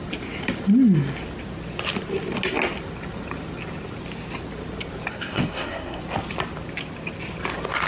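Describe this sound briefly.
Close-miked chewing of a bite of cauliflower-crust pizza.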